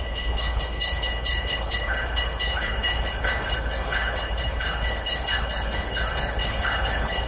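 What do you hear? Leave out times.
Railroad grade-crossing warning bell ringing in quick, even strokes while the crossing signals flash, with the sound of an approaching freight train slowly growing louder.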